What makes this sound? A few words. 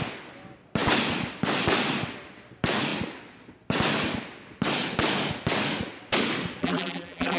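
rifle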